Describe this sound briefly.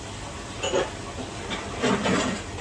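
White ceramic bowls and plates clinking and clattering irregularly against each other as they are washed and stacked in a plastic tub of water. Under them is a steady hiss of tap water running into the tub.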